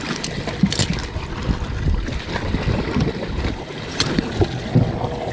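Irregular rustling and scattered knocks from fabric gear and tackle being handled on a boat deck close to the microphone, with light wind noise.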